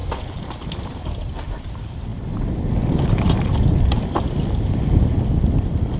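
Downhill mountain bike riding fast down a dirt forest trail: wind rush on the camera microphone and tyre rumble, with scattered clicks and clatter from the bike over bumps, louder past the middle.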